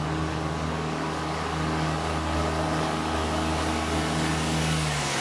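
RTV utility vehicle's engine running at a steady pitch as it drives up; the pitch falls over the last second or so as it goes past. It is being driven to test its repaired transmission.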